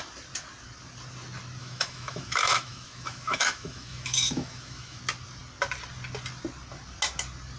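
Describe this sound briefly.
Irregular clicks, taps and knocks of hard plastic as a toy patrol boat's hull is handled and its battery cover is worked open, with a few louder snaps scattered among the lighter taps.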